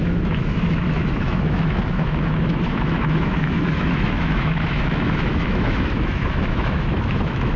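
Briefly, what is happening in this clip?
A mountain bike ridden fast over a rough trail: wind rushing over the camera microphone, with the bike rattling and clattering all the way through.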